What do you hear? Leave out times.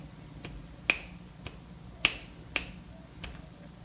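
Fingers snapping.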